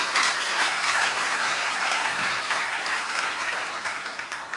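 Audience applauding in a large hall, many hands clapping at once; the clapping builds up, holds steady and dies away shortly before the end.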